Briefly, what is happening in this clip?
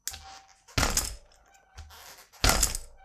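Mountain bike chain.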